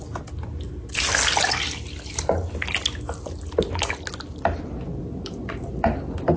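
Wooden spoon stirring thin corn masa with chicken broth in a stainless steel bowl: quiet wet splashing and scattered sharp clicks and splats, with a brief pouring of broth about a second in.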